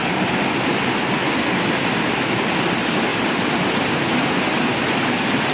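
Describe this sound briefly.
Creek water rushing steadily down a small cascade between boulders.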